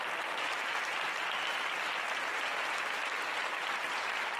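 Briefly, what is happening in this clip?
Concert audience applauding.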